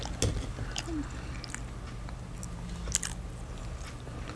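Eating canned sardines: a few faint, sharp clicks and ticks scattered through, from a metal fork and fingers picking at the sardine tin and soft chewing of the fish.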